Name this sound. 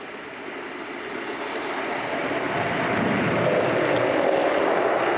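model steam locomotive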